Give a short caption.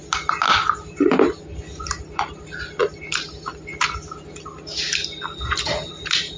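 Close-up biting and chewing of a dried, baked clay bar: irregular sharp crunches and clicks.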